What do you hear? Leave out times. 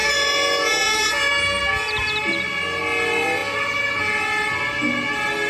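Fire engine's emergency warning sounds: loud, steady horn-like tones held together, changing pitch a couple of times.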